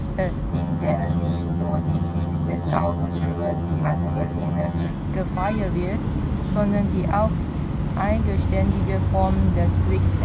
The reading group "Lesegruppedecolbln" reads texts dealing with colonialism and its consequences in public space. The places where the group reads are places of colonial heritage in Berlin. The text from the book "Myths, Masks and Themes" by Peggy Pieshe was read at the monument of Frederick I and Sophie Charlotte, who stands in colonial politics and the slave trade next to a 3-lane road.